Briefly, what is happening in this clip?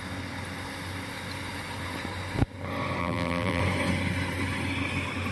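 Rice combine harvester running steadily as it cuts through standing rice, a steady engine hum with the rush of the threshing machinery.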